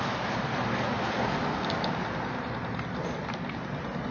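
Steady, even rushing background noise with no clear rhythm, with a couple of faint light ticks about two seconds in.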